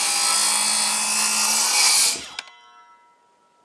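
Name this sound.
circular saw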